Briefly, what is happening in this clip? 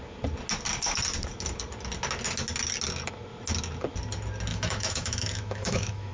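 K'nex ball machine running: plastic balls clicking and clattering along plastic tracks and lift pieces, in irregular sharp clicks with short bursts of rattling. A faint steady hum runs underneath.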